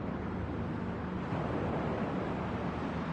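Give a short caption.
Steady rushing noise, like surf or wind, over a low sustained drone.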